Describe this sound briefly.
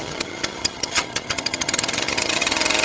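A small two-stroke chainsaw engine, fitted as a starter, fires with rapid clatter and revs up, cranking the DVSŠ-16 tractor's two-cylinder air-cooled diesel.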